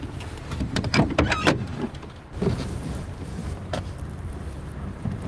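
Low, steady hum inside a car cabin, with a few scattered clicks and knocks.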